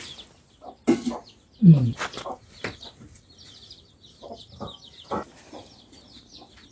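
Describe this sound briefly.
Chickens clucking, with scattered short clicks and knocks.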